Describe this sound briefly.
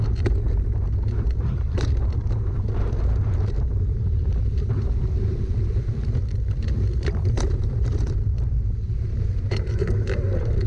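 Mountain bike riding fast down a dry dirt trail: wind buffeting the camera's microphone over the sound of tyres on dirt, with frequent clicks and rattles from the bike over rough ground.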